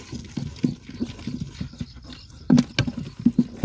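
Wet mud squelching and slapping as live catfish wriggle and are grabbed by hand in a muddy hole: a run of soft, irregular squishes, with two sharper wet slaps about three-quarters of the way through.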